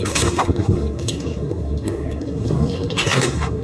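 A fork clicking and scraping in a black plastic food tray, with a few sharp clicks over a low steady room hum; the clearest click comes a little after three seconds in.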